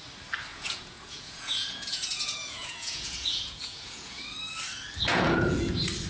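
Birds chirping and calling in short, repeated notes. About two-thirds of the way through, a loud, rough noise comes in suddenly and fades away over about a second.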